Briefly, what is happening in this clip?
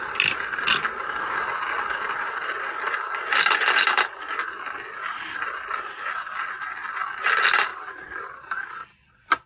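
Glass cat's-eye marbles rolling round the clear plastic funnel bowls of a marble run toy: a steady rolling whir, with frequent clicks as the marbles knock together and drop through the tubes.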